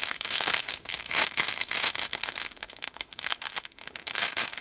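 Foil blind-bag wrapper crinkling as it is handled and torn open by hand: a dense, continuous run of sharp crackles.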